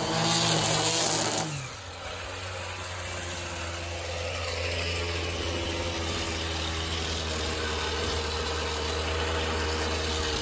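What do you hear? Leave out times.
Gas string trimmer running at full throttle.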